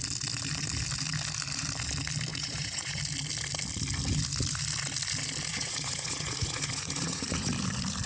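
Water gushing in a steady stream from an outdoor tap on a pipe, splashing onto bare, ash-covered soil.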